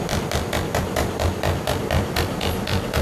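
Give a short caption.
Chef's knife chopping a red chilli finely on a chopping board.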